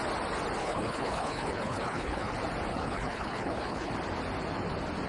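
Steady rush of the Cheonggyecheon's running water, an even hiss with no distinct events, easing slightly toward the end.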